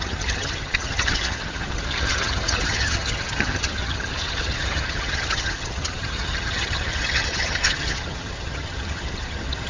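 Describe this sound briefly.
Shallow seawater lapping and trickling over shelly rocks at the shoreline, with small clicks and rustles as a lure's hook is worked out of a sea bass's mouth by hand.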